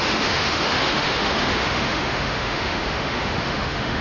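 Ocean surf breaking and washing up a sandy beach in a steady rush.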